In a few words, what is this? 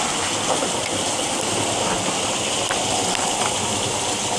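stream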